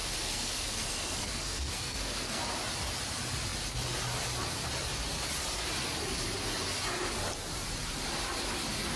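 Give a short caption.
Car wash high-pressure wand spraying water onto a car's body panels.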